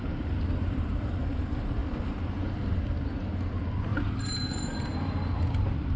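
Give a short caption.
Steady rumble of wind and tyre noise from a bicycle being ridden along a paved street, heard from a camera on the bike.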